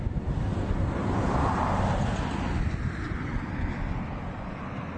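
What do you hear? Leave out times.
Wind buffeting the microphone out in the open, a steady low rumble.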